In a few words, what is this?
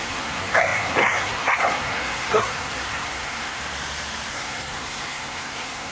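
dog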